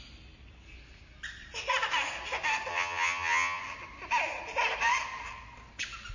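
A toddler laughing in a run of short, high squeals that begins about one and a half seconds in.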